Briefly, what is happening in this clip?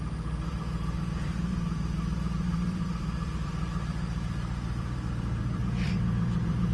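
2002 Chevrolet Camaro Z28's LS1 V8 idling steadily.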